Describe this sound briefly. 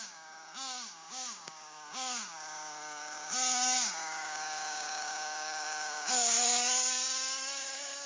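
Radio-controlled off-road buggy's motor revving up and down as it drives.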